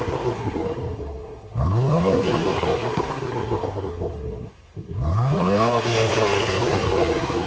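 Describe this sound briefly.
BMW G80 M3's S58 twin-turbo straight-six revved while parked with the exhaust valves open.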